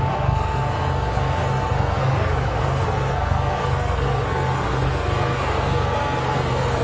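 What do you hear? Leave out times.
Two DB Class 217 diesel-hydraulic locomotives hauling a freight train pass close by.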